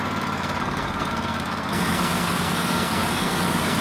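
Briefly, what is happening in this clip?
Engine idling steadily.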